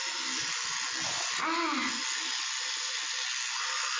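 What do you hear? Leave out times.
Rotating electric toothbrush running steadily in the mouth, its motor buzz mixed with the hiss of bristles scrubbing the teeth.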